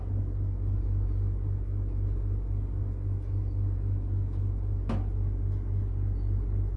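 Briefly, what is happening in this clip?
Oven running with a steady low hum while a tray of almond-topped crackers bakes.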